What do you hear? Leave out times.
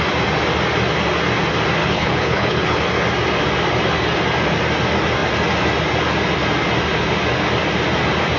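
A loud, steady mechanical drone that holds one even level throughout, with a dense hiss and faint steady tones and no strikes or changes.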